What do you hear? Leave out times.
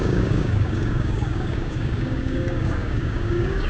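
Street ambience: motorbikes passing now and then, with people talking in the background.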